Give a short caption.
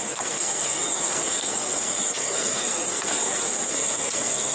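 Night insects trilling in a steady, high, continuous chorus.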